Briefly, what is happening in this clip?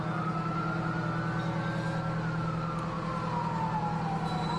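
A fire engine's fast warbling yelp siren with short horn blasts.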